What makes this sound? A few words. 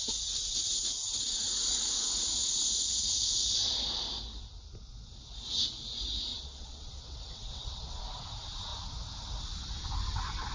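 cicadas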